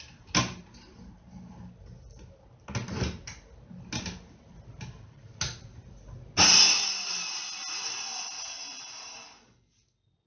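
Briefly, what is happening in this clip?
A few knocks and clicks as a corded circular saw is handled on its aluminium guide rail.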